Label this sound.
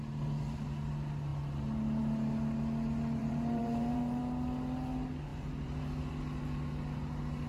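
car engine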